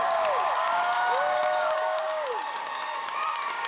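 Crowd cheering and whooping over applause: many voices holding long rising-and-falling "woo" calls above steady clapping, loudest in the first couple of seconds.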